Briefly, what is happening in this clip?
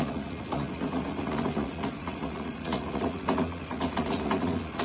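Water running from a pull-down faucet into a utility sink while hands are washed under the stream.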